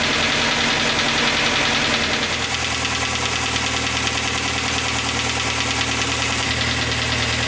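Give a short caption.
Sunbeam Alpine Series IV's four-cylinder engine idling steadily with an even pulsing note.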